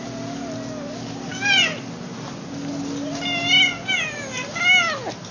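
Cat meowing and yowling while pinned by a raccoon: a long wavering cry that rises sharply at its end, then a longer run of rising-and-falling cries, and a short call near the end.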